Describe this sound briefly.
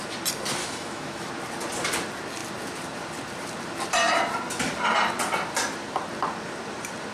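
Kitchen knife and fork cutting a steak on a wooden cutting board: scattered clicks and scrapes of the blade and fork on the board.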